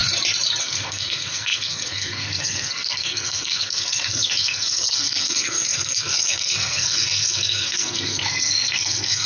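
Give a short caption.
Liver cutlets frying in oil in a pan: a steady sizzle with fine crackling.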